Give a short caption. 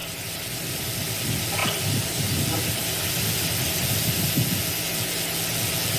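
A low, steady hum with a faint rumble beneath it.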